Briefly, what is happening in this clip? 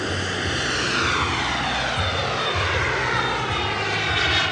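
Twin JetCat turbine engines of a 1/6-scale radio-controlled MiG-29 jet making high-speed passes.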